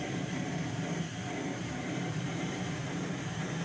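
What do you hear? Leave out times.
Hand-held gas blowtorch running with a steady rushing noise as it singes the hair off a goat carcass.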